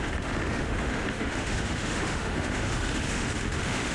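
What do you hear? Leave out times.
Mountain bike riding fast down a gravel and rocky forest track: tyres crunching and rattling over stones.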